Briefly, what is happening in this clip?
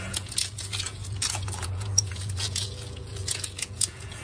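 Split corrugated plastic wire loom being handled and pushed onto the oxygen sensor wires: a run of irregular crinkling clicks and rustles over a steady low hum.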